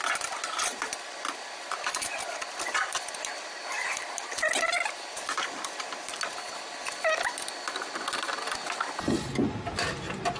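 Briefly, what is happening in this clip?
Sharp metallic clicks, clinks and rattles from a Torx T15 screwdriver working the screws of an HP DL380p Gen8's sheet-metal PCIe riser cage while the cage is handled.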